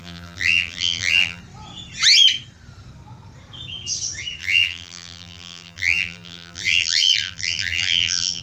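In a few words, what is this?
cockatiel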